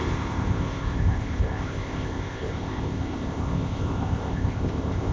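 Steady city-street background noise: a low, unbroken rumble with no distinct events standing out.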